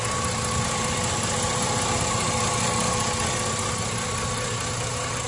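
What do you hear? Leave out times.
Jeep V6 engine idling steadily, heard up close under the open hood: an even low hum with a faint constant whine above it.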